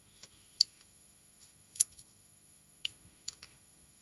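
About half a dozen short, sharp clicks at uneven intervals, with near-silence between them; two of them, about a second apart, stand out above the rest.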